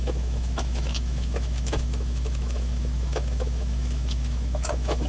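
Scattered faint clicks and taps of a small screwdriver working the tiny screws on a PS3 Phat's metal Blu-ray drive casing, with the drive being handled, over a steady low hum.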